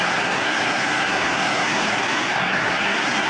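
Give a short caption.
Steady rushing outdoor background noise picked up by the nest camera's microphone, with a few faint high chirps.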